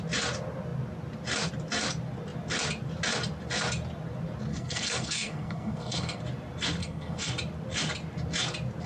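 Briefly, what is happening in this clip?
Kitchen knife chopping onion on a cutting board.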